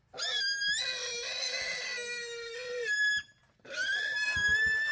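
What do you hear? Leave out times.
Caged pig squealing in a series of long, high cries, one after another with short breaths between.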